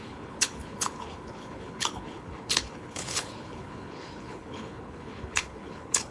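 A person biting and chewing a crunchy piece of food close to the microphone: about seven sharp, crisp crunches at irregular intervals.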